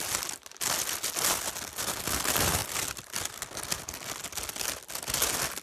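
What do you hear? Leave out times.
Plastic packaging crinkling and rustling close to the microphone, on and off.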